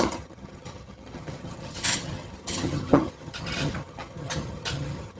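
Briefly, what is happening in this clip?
Small objects being handled at a desk: a series of clicks, knocks and rustles.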